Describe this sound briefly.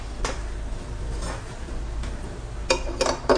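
Metal brackets clinking and knocking as they are set onto a steel battery case and its hardware handled: two clusters of short clatters, some briefly ringing, over a faint steady low hum.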